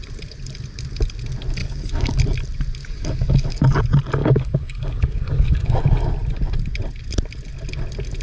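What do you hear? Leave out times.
Water heard from a camera held underwater: a muffled low rumble of moving water with gurgling and many small clicks and knocks.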